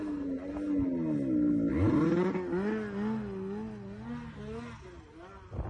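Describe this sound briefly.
Arctic Cat ZR 600 Sno Pro snowmobile's 600 two-stroke twin with a custom race exhaust can, revving as the sled rides, its pitch rising and falling again and again.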